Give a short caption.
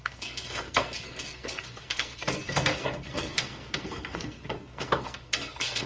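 Irregular metallic clanks and knocks from a steel C-clamp and aluminium bulwark plate being levered with a wooden pole, over a steady low hum.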